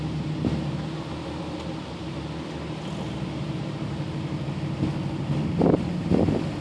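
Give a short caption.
Off-road vehicle engine idling steadily.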